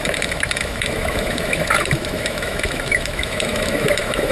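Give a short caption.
Underwater ambience picked up through a GoPro's waterproof housing.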